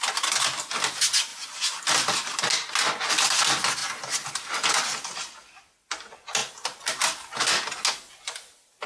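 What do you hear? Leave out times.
Uneven runs of plastic clicking and rattling as a ThinkPad T530 keyboard is handled, fitted into the laptop and pressed down into place.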